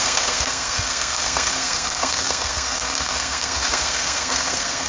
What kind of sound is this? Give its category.
Soundscapes > Indoors